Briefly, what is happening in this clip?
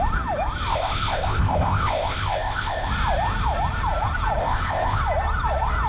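Emergency-vehicle siren sounding a fast yelp.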